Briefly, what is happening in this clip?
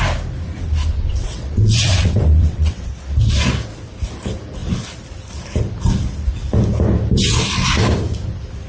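A spatula working a very wet, sticky high-hydration dough in a glass bowl, heard as faint, irregular squelches and scrapes with a few louder strokes scattered through.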